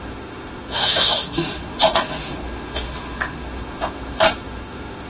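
Near quiet, broken by a few sharp clicks and taps, the loudest just after the start and about two-thirds through, and one short soft hiss about half a second in: the handling of plastic drawing tools such as a ruler or set square at a small whiteboard.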